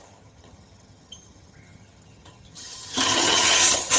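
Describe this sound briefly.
Cordless screw gun driving gasketed self-tapping screws through steel roofing panels.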